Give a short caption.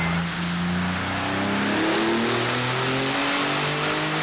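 Nissan 300ZX Z32's twin-turbo 3.0 L V6 being run on a chassis dyno.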